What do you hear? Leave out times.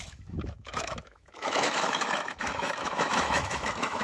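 Die-cast metal toy cars knocking against each other and a plastic tub.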